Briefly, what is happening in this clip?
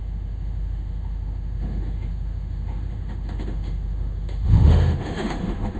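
Lifted pickup truck rolling slowly over a microwave oven: a steady low engine rumble.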